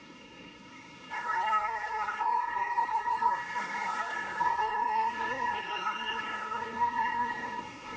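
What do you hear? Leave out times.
French two-tone siren on a fire-brigade Mercedes Sprinter ambulance.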